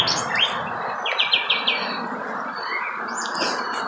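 Songbirds chirping: scattered short, high calls, with a quick run of repeated notes about one and a half seconds in, over faint outdoor background noise.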